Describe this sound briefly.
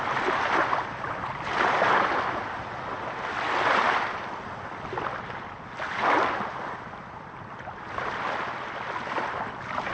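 Small waves breaking gently on a sandy beach, heard from about 30 cm away.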